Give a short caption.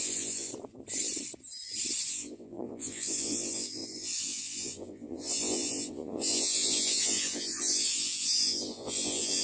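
Common myna nestlings begging for food.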